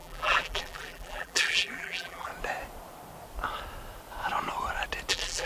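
A man whispering in short phrases, close to the microphone.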